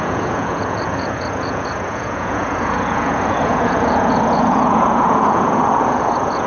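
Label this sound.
insect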